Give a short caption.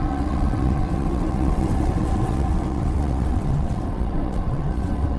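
Film soundtrack: a steady low rumble under sustained held tones of the score.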